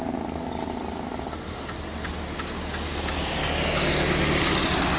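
Road traffic: a car approaching, its engine and tyre noise growing steadily louder over the second half, after an earlier vehicle's engine fades in the first second or so.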